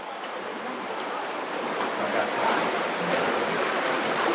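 River water flowing fast over shallow riffles, a steady rushing that grows gradually louder.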